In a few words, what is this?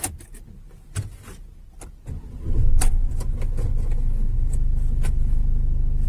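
car alarm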